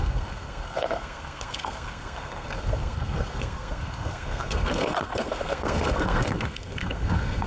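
Shallow river water sloshing and splashing, with a cluster of sharper splashes and knocks from about four and a half to six and a half seconds in.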